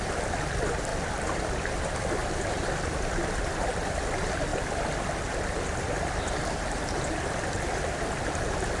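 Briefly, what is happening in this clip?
Creek water running steadily over its bed.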